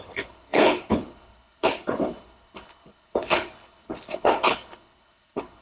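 Disposable gloves being pulled off and on: a string of short, sharp snaps and rustles, about eight at irregular intervals with quiet between.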